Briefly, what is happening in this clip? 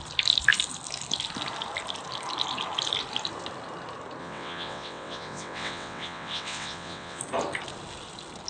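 Fish cutlets sizzling and crackling in oil in a frying pan, with many sharp pops.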